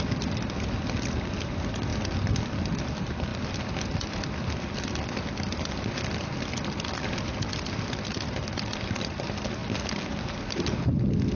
Yonghe, New Taipei City - Thunderstorm
Thunderstorm, Sony ECM-MS907, Sony Hi-MD MZ-RH1
板橋區 (Banqiao), 新北市 (New Taipei City), 中華民國, 28 June 2011